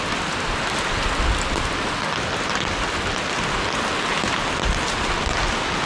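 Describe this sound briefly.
Steady rain falling, with large drops striking close by in frequent, irregular sharp taps.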